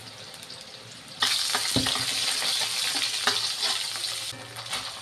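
Oil sizzling in a steel wok as cut vegetables fry: eggplant and green beans, then chopped shallots, garlic and chilies. The sizzle jumps much louder about a second in and drops back near the end, with short clicks and scrapes of the stirring spatula against the wok.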